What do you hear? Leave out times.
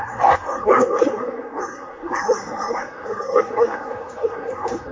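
A dog giving repeated short barks and whines.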